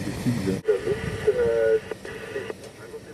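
People talking quietly in the background, over a steady hiss.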